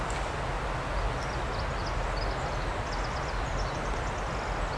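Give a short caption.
Steady outdoor background noise of air moving through the woods.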